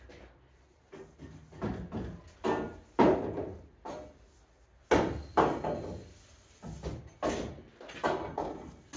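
Lengths of copper pipe being fed through the open webs of timber space joists, knocking and clattering against them in a run of irregular clunks, some with a short ring.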